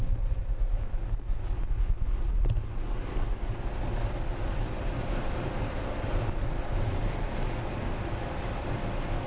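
Domestic cat purring steadily and loudly, picked up at close range as a low rumble while a hand strokes it; it is relaxed and content with being petted.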